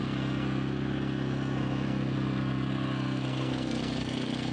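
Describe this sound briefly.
Quad bike engine running steadily as it is driven across a field, with the engine speed rising and falling a few times.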